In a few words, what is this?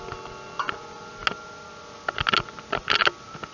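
clicks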